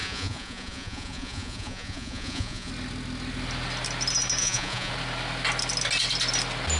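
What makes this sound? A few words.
engine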